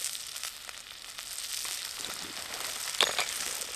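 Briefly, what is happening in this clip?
Food frying over a fire.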